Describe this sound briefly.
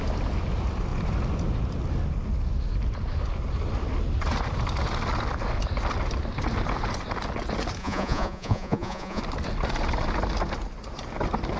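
Downhill mountain bike descending at speed on gravel and dirt trail: steady wind rush on the camera microphone and tyre noise, with frequent knocks and rattles as the bike goes over bumps.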